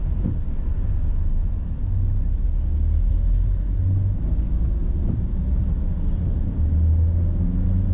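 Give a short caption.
Car driving on a wet road in rain: a steady low rumble of engine and road noise.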